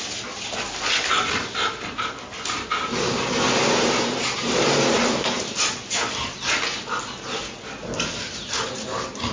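Black Labrador whining, loudest about three and a half to five and a half seconds in, with scattered small clicks and knocks around it.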